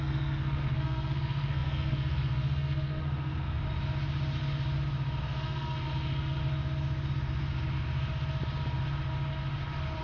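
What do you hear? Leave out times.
BNSF diesel-electric locomotives shoving a loaded coal train uphill: a steady, heavy engine drone with fixed whining tones, slowly fading as the pushers draw away.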